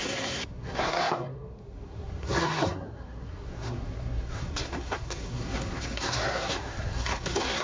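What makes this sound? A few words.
chimney starter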